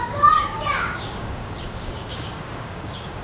Sunny day outside Dia soleado exterior
Sunny day outdoor in spring in a city